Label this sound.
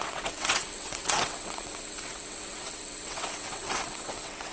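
room noise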